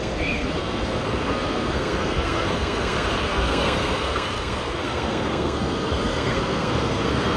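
Ocean surf breaking and washing through shallow water: a steady rushing hiss of waves.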